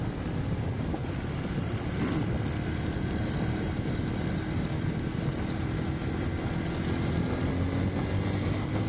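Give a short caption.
Motorcycle engine running under way.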